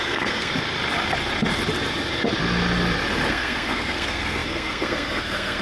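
A Jeep Wrangler JK off-roader running slowly as it crawls over sandstone rock steps, its tyres working over the rock. A couple of sharp knocks, the loudest about one and a half and two and a half seconds in, come from the tyres and underside meeting the rock.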